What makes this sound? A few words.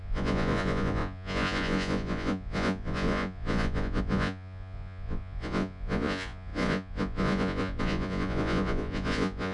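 file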